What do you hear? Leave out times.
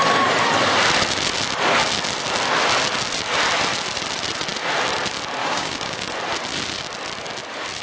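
Fuchs 45-tonne UHP electric arc furnace arcing on steel scrap: a loud, continuous, rough crackle.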